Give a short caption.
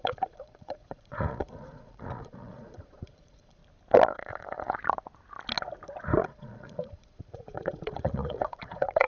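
Seawater sloshing and gurgling around a spearfisher's action camera at the surface and just under it, in irregular bursts.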